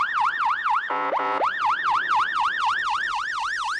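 Emergency vehicle siren on a fast yelp, its pitch sweeping up and down about four times a second. About a second in it breaks for a half-second steady horn blast, then resumes.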